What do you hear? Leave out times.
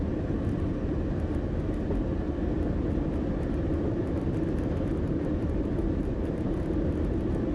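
Steady engine and road noise of a car driving at a constant pace, heard from inside the cabin. It holds an even low hum with no sudden events.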